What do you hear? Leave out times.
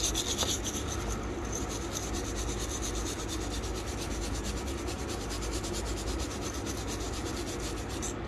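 Very soft brass wire brush scrubbing grime out of the checkering on a pistol's wooden butt.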